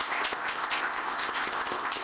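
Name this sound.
applause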